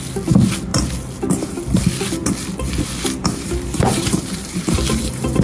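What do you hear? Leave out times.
Hands kneading ground meat in a stainless steel bowl: a run of sharp slaps and knocks against the bowl.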